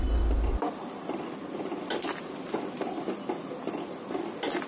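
Metal ladle stirring a thick vegetable and spice mixture in a stainless steel pan, with a few irregular clinks and scrapes of the ladle against the pan.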